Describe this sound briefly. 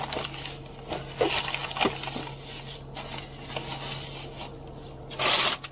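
Food bags and containers rustling, crinkling and knocking as they are packed by hand into a backpack, in irregular bursts with scrapes and clicks, over a steady low hum.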